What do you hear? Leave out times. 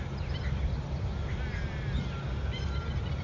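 Many birds calling at once, a dense chorus of short chirps and chattering calls, over a steady low rumble.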